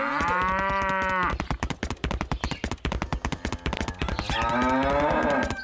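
A cow mooing twice: one long call in the first second and a half, and a second long call from about four and a half seconds in. A fast run of clicks sounds between the calls.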